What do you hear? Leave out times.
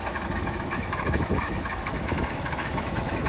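Diesel engine of a Mercedes-Benz Unimog UX100 truck idling, with an uneven clatter.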